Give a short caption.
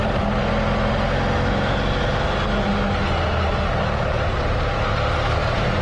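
Adventure motorcycle under way on a dirt road. The engine runs at a fairly steady pitch over a constant rush of wind and road noise.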